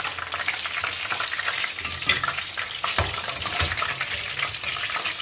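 Besan-battered hake fillets shallow-frying in hot oil in a pan, a steady crackling sizzle, with a few faint knocks in the middle.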